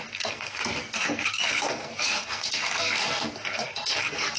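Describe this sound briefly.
Metal spatula scraping and clanking against a metal wok while stirring and tossing crab pieces, green mussels and corn in a thick sauce, in rapid, irregular strokes.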